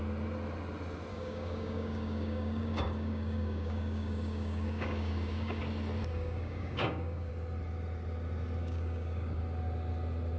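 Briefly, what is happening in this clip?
Caterpillar 320C crawler excavator running steadily as it digs, its diesel engine holding a constant low hum with higher tones that rise and fall as the arm works. Several sharp metallic knocks from the bucket and arm cut through.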